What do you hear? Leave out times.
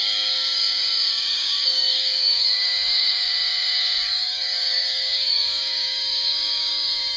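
Norelco Perfect Stubble Trimmer running with a steady high electric buzz as it trims several days' stubble.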